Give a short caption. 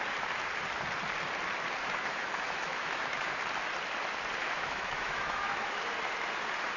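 Concert hall audience applauding: steady, sustained clapping with no let-up.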